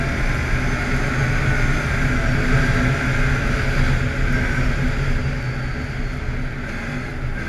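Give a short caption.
ATV engine running steadily as the quad drives at speed over a snowy trail, its pitch rising and falling a little with the throttle.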